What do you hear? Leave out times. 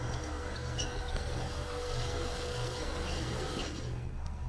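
Two small geared DC motors of a two-wheeled robot whirring as it drives, with a low, evenly repeating pulse and scattered short high squeaks.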